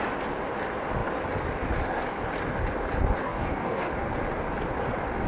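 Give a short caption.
Steady wind rumble on an action camera's microphone, with road noise from a moving bicycle.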